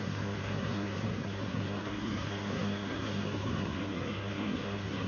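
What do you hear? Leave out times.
Homemade single-seat micro helicopter in flight: its engine and rotors running steadily with an even, unbroken drone.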